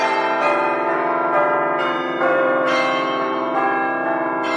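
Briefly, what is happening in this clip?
Bells pealing.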